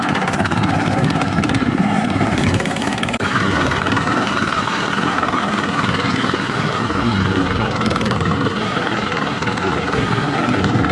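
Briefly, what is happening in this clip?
Single-cylinder diesel engine of a Kubota RT120 walk-behind power tiller running hard under load as it drags a trailer of rice sacks through mud.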